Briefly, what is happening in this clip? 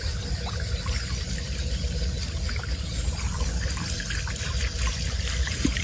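Pond-side ambience.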